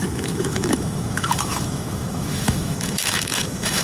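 Crinkling and crunching handling noises: a few light clicks, then a sharper, louder crunch about three seconds in.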